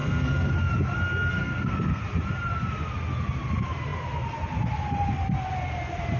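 A siren wailing in one long cycle. Its pitch has just risen and holds high for about two seconds, then falls slowly through the rest, over a low rumble with scattered knocks.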